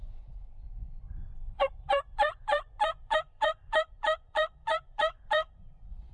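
A loud, close run of thirteen turkey yelps, evenly spaced at about three a second, each note falling in pitch.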